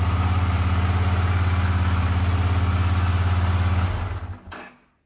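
Honda CX500's V-twin engine running steadily, then dying away about four seconds in.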